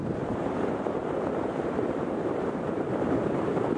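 Steady desert wind rushing over the microphone. It comes in suddenly at the start and holds an even level throughout.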